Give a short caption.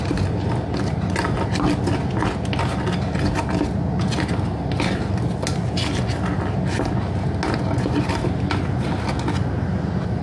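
White plastic spatula folding a thick whipped-cream mixture with crushed Oreos and chocolate cake pieces in a ceramic bowl: irregular soft clicks and scrapes of the spatula against the bowl, over a low steady hum.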